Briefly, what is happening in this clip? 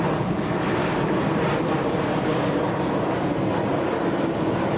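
Airplane flying low overhead: a loud, steady rumble.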